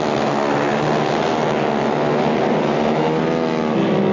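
Racing quad (ATV) engines running hard on a dirt flat track, their pitch rising and falling as the throttle opens and closes.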